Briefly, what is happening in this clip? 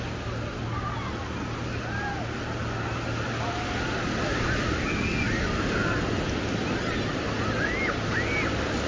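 Ocean surf breaking and washing up the sand in a steady rush, under the chatter of beachgoers.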